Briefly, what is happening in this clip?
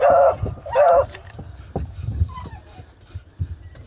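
Beagles barking in short, sharp yelps: a quick run of three or four barks, a pause.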